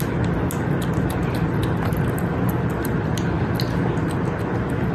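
Kitten chewing wet cat food from a steel bowl: small irregular wet clicks, several a second, over a steady low hum.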